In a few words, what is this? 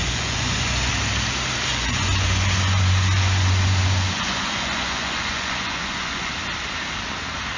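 rain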